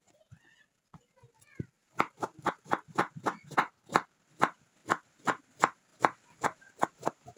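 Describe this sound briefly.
Kitchen knife chopping vegetables, a carrot among them, on a wooden cutting board.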